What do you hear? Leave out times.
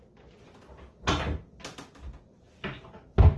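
Hard plastic knocks and clacks from dehydrator trays being handled and set down.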